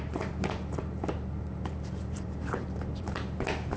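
A deck of tarot cards being shuffled by hand: soft, scattered clicks and flicks of card stock, quieter for a stretch in the middle before picking up again near the end.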